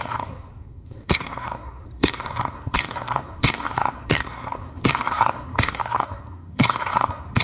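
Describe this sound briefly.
Suppressed Sig Sauer MPX-K 9mm fired semi-automatically in rapid fire.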